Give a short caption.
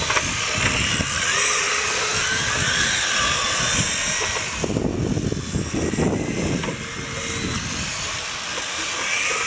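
Several radio-controlled on-road race cars running laps, their motors making a high-pitched whine that rises and falls in pitch as the cars speed past and brake for the turns.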